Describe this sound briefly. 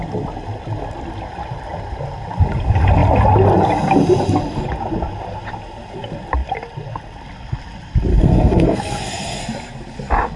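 Scuba diver breathing through a regulator underwater.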